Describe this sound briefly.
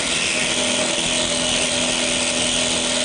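Drill press running with a Lasco diamond core drill cutting a hole in a submerged glass wine bottle. The cut goes in repeated intervals.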